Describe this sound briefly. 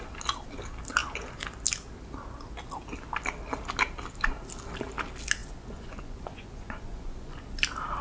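Close-miked mouth sounds of someone eating whipped-cream chocolate cake: wet chewing and lip smacking with many short sharp clicks.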